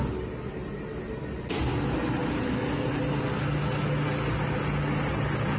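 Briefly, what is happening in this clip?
Winman WM-508 formed-in-place foam gasket dispensing machine running.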